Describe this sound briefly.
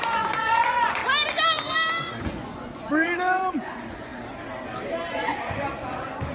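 Basketball game on a hardwood gym floor: the ball bouncing, sneakers squeaking and indistinct shouts from players and spectators.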